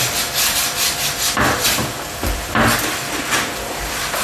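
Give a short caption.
Chef's knife sawing through a crustless club sandwich of soft white sandwich bread with a toasted middle slice, the blade rasping through the bread and knocking against the wooden cutting board several times.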